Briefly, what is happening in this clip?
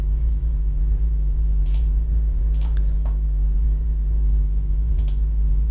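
Computer keyboard typing in a short quick run.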